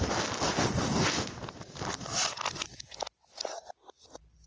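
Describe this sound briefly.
Handling noise.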